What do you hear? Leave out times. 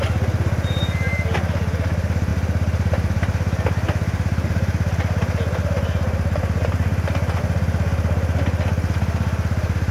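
Small engine of a miniature railway diesel-outline locomotive running steadily as it hauls the train, with scattered faint clicks.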